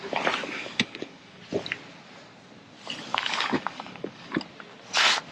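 Close handling noise from fishing tackle: scattered clicks, wet squishing and rustles as a wet landing net is handled and put down. About four and a half seconds in there is one short, loud rustle, the loudest sound here.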